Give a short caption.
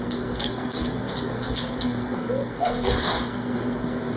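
Cat's and puppy's paws and claws clicking and skittering on a wood floor as they chase each other, in irregular flurries.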